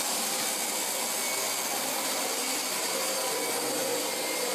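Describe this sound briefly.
Vacuum cleaner running steadily at a constant level, an even motor-and-airflow hiss with a faint steady whine.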